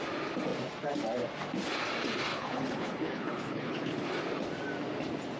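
Footsteps and irregular clattering and rattling while walking across a tiled floor, with a short hiss about two seconds in and faint indistinct voices in the background.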